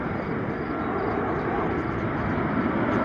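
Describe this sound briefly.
An aircraft passing overhead.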